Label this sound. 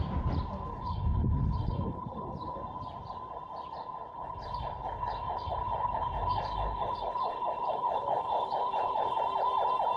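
siren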